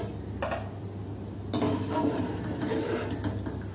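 Metal spoon clinking and scraping against a metal kadhai as fried shankarpali are scooped out of the oil and tipped onto a plate. Two short clinks in the first second, then a longer stretch of scraping and rattling from about two seconds in.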